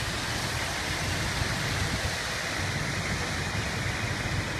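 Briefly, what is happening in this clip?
Water spilling down a stepped concrete cascade fountain into a pool, a steady rushing splash.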